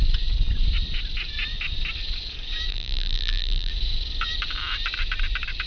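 Steady high-pitched drone of insects, with several bursts of rapid clicking calls over a constant low rumble.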